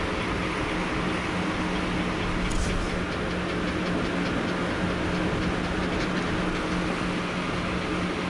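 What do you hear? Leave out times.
Steady low mechanical hum with a constant tone, like household ventilation running.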